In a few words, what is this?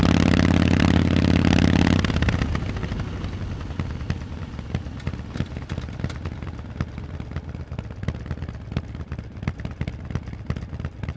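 motorcycle exhaust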